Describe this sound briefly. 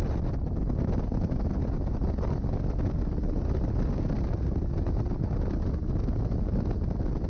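Heavy wind buffeting on the microphone of an open-cockpit Locost 7 kit car at speed, with the car's engine running underneath as it accelerates.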